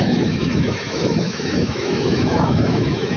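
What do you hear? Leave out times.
Passenger train running on the ghat line, heard from inside the coach: a steady rumble of wheels and coach over the track.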